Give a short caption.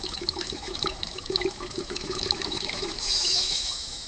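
Scuba diver breathing through a regulator underwater.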